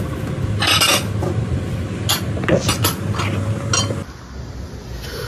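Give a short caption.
Unboxed homeware being handled and set down: a string of knocks and clinks.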